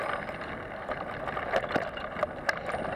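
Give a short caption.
Mountain bike ridden fast along a dirt forest trail: a continuous rush of tyre and wind noise with frequent small clicks and rattles from the bike.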